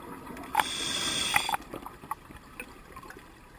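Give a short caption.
Scuba regulator breathing underwater: the hiss of each inhalation through the demand valve alternates with a louder bubbling, crackling rush of exhaled air, about five breaths over the stretch.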